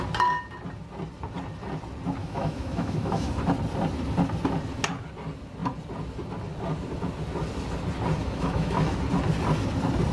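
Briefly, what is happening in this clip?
Batch ice cream freezer running.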